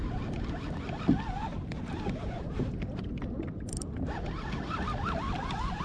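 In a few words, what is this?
wind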